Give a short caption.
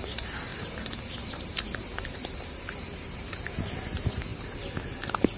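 Steady high-pitched chorus of insects, with a few short sharp clicks scattered through it from the cat crunching a raw chicken neck.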